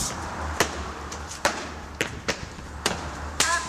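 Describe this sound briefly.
Percussive intro of an upbeat dance track: crisp hits and short shaker-like hisses in a steady rhythm.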